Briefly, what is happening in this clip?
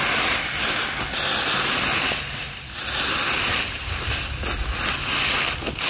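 Footsteps and shuffling in dry fallen leaves: irregular crunching and rustling as a person walks and moves about.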